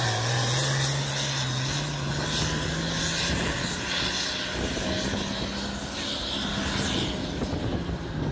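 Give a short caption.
A pulling tractor's engine running hard under load as it drags the weight-transfer sled down the dirt track, its pitch rising and falling.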